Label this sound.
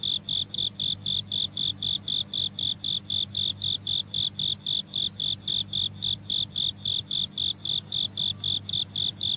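cricket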